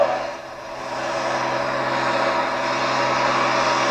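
Engine of a modified pulling tractor running hard under load as it drags the sled, a dense steady noise that dips briefly about half a second in, then swells back and holds steady.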